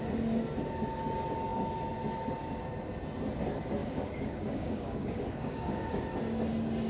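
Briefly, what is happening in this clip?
Kawasaki C151 MRT train heard from inside the car while running on an elevated track: steady wheel-and-rail rumble and clatter with the traction motors' whine.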